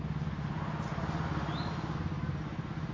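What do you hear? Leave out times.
Steady low engine hum.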